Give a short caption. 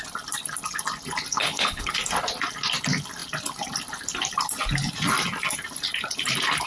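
Chicken curry simmering in a steel pan, with small irregular bubbling pops and crackles in the sauce, and a silicone spatula stirring through it now and then.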